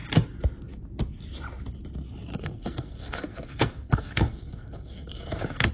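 1992-93 SkyBox basketball trading cards being handled and flipped through: irregular sharp clicks and light rustling as the cards slide and flick against each other.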